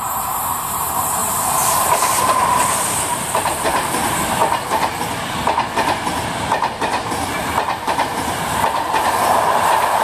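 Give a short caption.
Passenger train coaches rolling past on the track, wheels clicking over the rail joints over a steady rolling hum.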